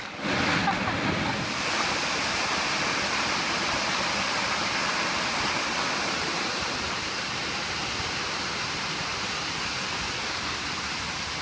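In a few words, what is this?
waterfall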